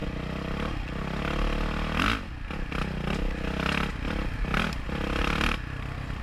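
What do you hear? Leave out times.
Yamaha dirt bike engine revving up and down as it is ridden over a rough dirt track, with repeated knocks and clatter from the bike over the bumpy ground.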